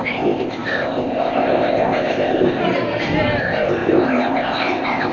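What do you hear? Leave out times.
Many voices talking over one another at once: loud, continuous crowd chatter with no single clear speaker.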